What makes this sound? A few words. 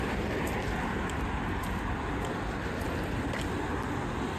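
traffic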